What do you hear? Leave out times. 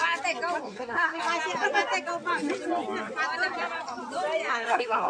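Many voices talking at once: the steady chatter of a dense crowd of shoppers and vendors, with no one voice standing out for long.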